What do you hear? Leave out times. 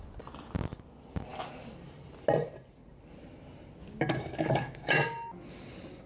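Cordless drill running under load, boring into a wooden scaffold plank, its motor pitch wavering.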